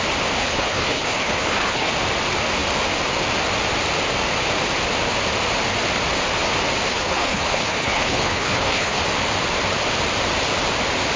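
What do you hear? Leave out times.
Flood-swollen waterfall in full spate: a loud, steady rush of churning whitewater pouring over the falls and a dam.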